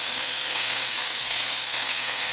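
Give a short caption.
Electric arc welding on a motorcycle gas tank.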